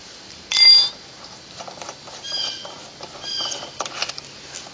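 A single sharp metal clink with a brief ring about a second in, from the steel crank bolt and washer being handled against the crank arm. Soft clicks and a few short high chirps follow.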